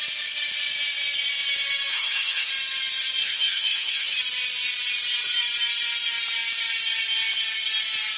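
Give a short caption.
Industry Nine Torch rear hub freewheeling: its pawls click into a 120-point drive ring (3 degrees of engagement) so fast that they make a loud, high, continuous buzz.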